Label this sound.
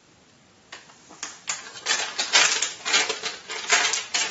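plastic packet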